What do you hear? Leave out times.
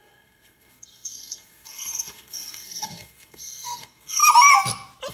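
Puppy vocalizing: a run of thin, high-pitched whines.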